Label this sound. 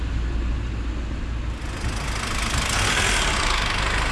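car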